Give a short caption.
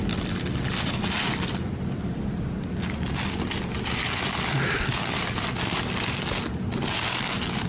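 A baby handling a cloth crinkle book, its crinkly fabric pages rustling in several separate bursts of crinkling.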